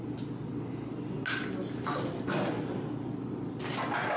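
A few light clinks and taps of a scoop against glass jars and their lids while chia seeds are spooned in, with a quick cluster of clinks near the end.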